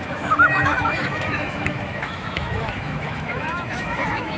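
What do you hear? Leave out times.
Children squealing and shouting over the chatter of a crowd.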